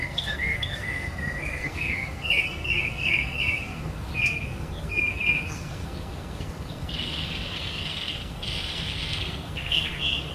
Kendale Lakes, FL, USA - Morining Seranade
Clear bright morning
Residential area
Mockingbirds